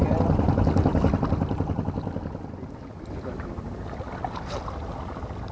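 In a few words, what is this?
boat engine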